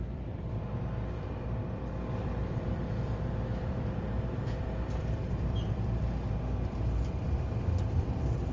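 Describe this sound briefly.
Hong Kong MTR M-Train electric multiple unit heard from inside the car as it pulls out of a station and picks up speed: a steady low running rumble that slowly grows louder, with a few faint clicks.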